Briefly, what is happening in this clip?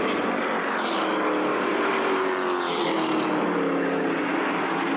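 Thunder Truck pickup-bodied race trucks racing on a paved short oval: several engines running hard together, their pitch rising and falling again and again as the trucks pass and lift for the turns.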